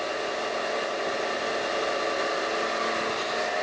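Electric power tool spinning a polishing disc against a painted steel fridge panel: a steady motor whine with several held tones over a rushing hiss.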